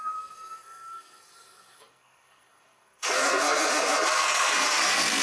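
A high whine rising slightly in pitch, the electric fuel pump priming with the key on, stops about two seconds in. About a second later the starter cranks the Nissan RB25DET turbocharged straight-six loudly for about three seconds, a start attempt to check whether the engine still misfires on its new coil pack loom.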